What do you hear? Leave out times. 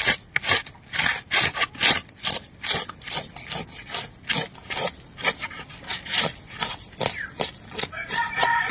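A knife scraping the scales off a raw rohu fish, in quick repeated rasping strokes with scales flicking off. A chicken clucks now and then.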